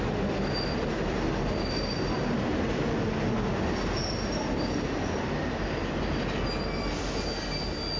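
Locomotive-hauled passenger carriages rolling slowly to a stop at a platform: a steady rumble with short, intermittent high-pitched wheel squeals as the train brakes. The squeals and some of the rumble stop about eight seconds in, as the train comes to a stand.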